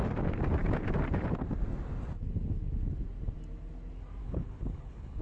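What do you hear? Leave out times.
Wind buffeting the microphone through an open window of a moving car, with the car's road rumble underneath.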